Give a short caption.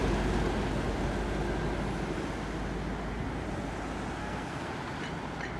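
Diesel engine of a large tour bus, with passing car traffic, driving by on the road.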